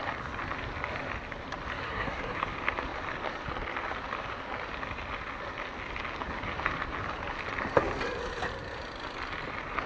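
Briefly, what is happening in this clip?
Mountain bike rolling along a narrow dirt singletrack: the tyres crackle over the dirt and the bike rattles with many small clicks.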